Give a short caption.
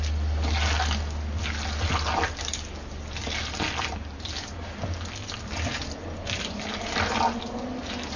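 Raw chicken mince, mixed with chopped vegetables and a little added water, squelching as it is kneaded by hand in a glass bowl: irregular wet squishes.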